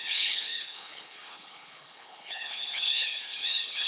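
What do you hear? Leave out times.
Baby macaque squealing in two bouts of quick, high cries, each note rising and falling.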